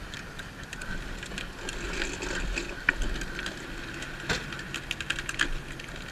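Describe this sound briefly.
Bicycle rattling over rough ground.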